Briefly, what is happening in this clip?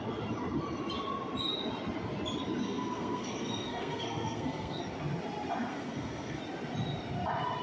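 New York City Subway R211 train pulling into an underground station: a steady rumble of wheels on rail with high squealing tones that slowly drop in pitch as it slows.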